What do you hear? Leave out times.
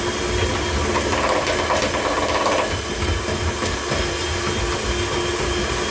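Electric hand mixer with dough hooks kneading a minced-meat mixture in a plastic bowl: a steady motor whine with the hooks churning through the meat.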